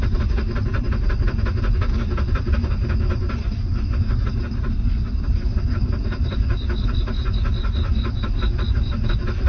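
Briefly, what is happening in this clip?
Nursing mother dog panting rapidly and steadily while her newborn puppies suckle.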